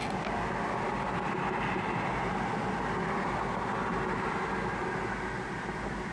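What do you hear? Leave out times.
A car driving past on the road.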